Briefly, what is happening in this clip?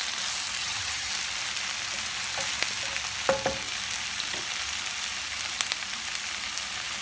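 Mixed vegetables sizzling as they stir-fry in a pan, with a wooden spatula now and then clicking against the pan.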